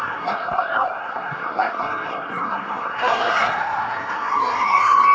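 Emergency vehicle sirens: a fast, rapidly repeating yelp, joined about three seconds in by a second siren's wail that rises in pitch and grows louder.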